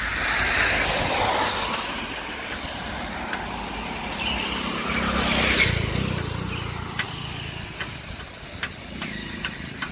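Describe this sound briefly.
Road traffic.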